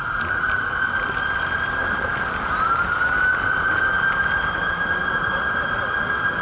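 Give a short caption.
A siren's high tone holds steady and several times sweeps back up to pitch, over the low rumble of car engines running.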